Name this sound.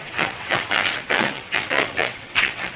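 cabinet drawers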